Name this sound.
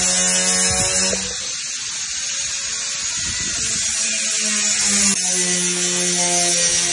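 machine hum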